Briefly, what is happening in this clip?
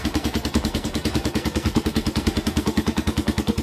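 Suzuki Grass Tracker's single-cylinder four-stroke engine idling steadily through a homemade shotgun-style exhaust built from the modified stock header, a loud, even run of exhaust pulses.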